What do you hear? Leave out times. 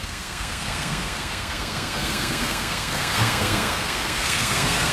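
Small sea waves breaking and washing up a beach.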